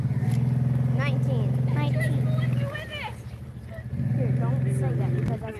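Side-by-side UTV engine given throttle twice in deep mud, each time held at steady high revs for a couple of seconds before dropping back to idle.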